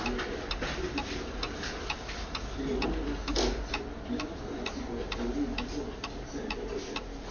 Alle ore 17 suonano vari orologi, l'orologiaio Gioacchino Faustinelli si aggira nel negozio e aziona altri orologi. Entra un cliente. Apertura della porta e uscita in via Marconi.
BZ, TAA, Italia, 26 October 2019